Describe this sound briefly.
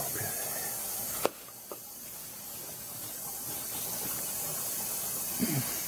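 Dishwasher filling with water.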